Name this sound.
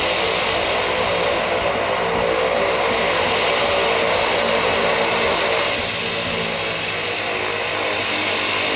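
seaplane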